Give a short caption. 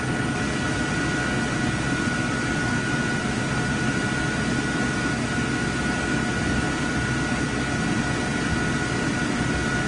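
Steady hum and rush of projection-booth fans and equipment, with a constant high whine over it.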